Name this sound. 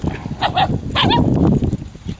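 dog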